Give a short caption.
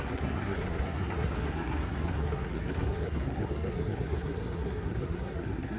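Vintage farm tractor engines running steadily, a constant low drone with no change in speed.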